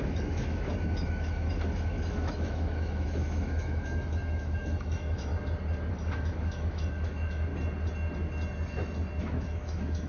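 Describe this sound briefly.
CN EMD diesel locomotives, a GP40-2LW and a GP38-2W with 16-cylinder 645 engines, running with a steady low rumble, easing off slightly over the stretch. A faint steady high tone sits over it.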